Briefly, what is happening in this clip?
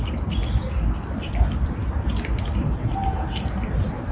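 Cats crunching dry kibble, a run of faint small clicks, while a bird gives a few short, high chirps in the background.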